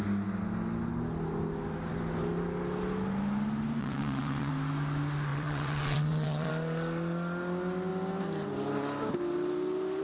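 V8 sports car engine revving and accelerating hard, its pitch climbing over several seconds, with a sudden change in pitch about eight and a half seconds in.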